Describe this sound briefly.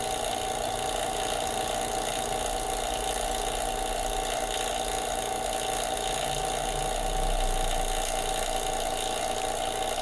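Electric A/C vacuum pump running steadily with an even motor hum, evacuating air and contaminants from the refrigerant hoses.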